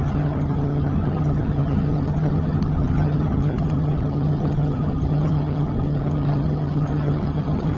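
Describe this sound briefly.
Steady wind rush and road noise over an action camera's microphone on a moving bicycle.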